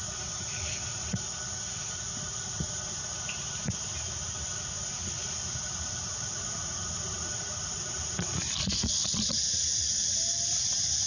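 Steady, high-pitched drone of insects, with a few sharp clicks and a short cluster of knocks about eight and a half seconds in. After the knocks the drone is louder, and it cuts off just before the end.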